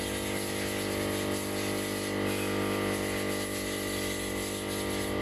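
A machine's motor running steadily at a constant pitch.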